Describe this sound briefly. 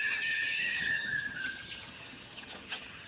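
Shrill, high-pitched animal calls.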